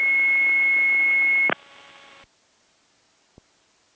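A steady, high-pitched single tone in the aircraft radio audio, heard right after the automated weather broadcast, cuts off with a click after under two seconds. A faint hum lingers briefly before the audio goes silent.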